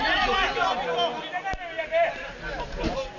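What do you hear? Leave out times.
Men's voices talking and calling out across a football pitch during a stoppage in play.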